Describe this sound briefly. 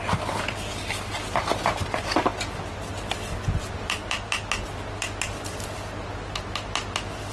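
Handling noise of a tablet's boxed accessories: sharp plastic clicks and taps as the charger brick and coiled USB cable are taken out and turned over in the hands.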